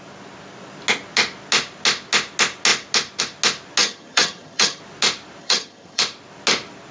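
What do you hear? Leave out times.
Small ball-peen hammer tapping a steel bolt used as a drift against a die-cast lathe crossfeed gear held in a vise, to drive the gear off its peened-over square shaft.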